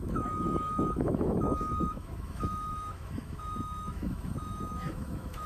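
Forklift backup alarm beeping about once a second, six even single-tone beeps, over the forklift's engine running, which is louder for a moment about half a second in.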